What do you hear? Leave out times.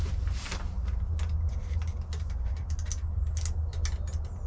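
Scattered small metallic clicks and ticks from a hand tool and chain guide parts being handled and fitted at a mountain bike's bottom bracket, over a steady low hum.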